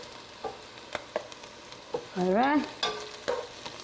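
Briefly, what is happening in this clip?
Chopped onion and garlic frying in oil in a skillet, a faint sizzle under scattered knocks and scrapes of a spoon in the pan as the garlic is lifted out.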